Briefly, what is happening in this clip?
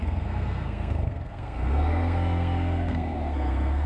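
Honda Monkey's single-cylinder four-stroke engine running under way at a steady cruise.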